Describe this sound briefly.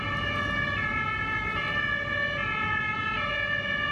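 German two-tone emergency-vehicle sirens (Martinshorn) alternating between a high and a low pitch over road traffic.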